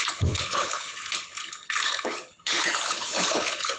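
A steel ladle stirring crab soup in a pressure cooker. The liquid sloshes and the ladle clinks and knocks against the pot and the crab shells, with a low thump about half a second in.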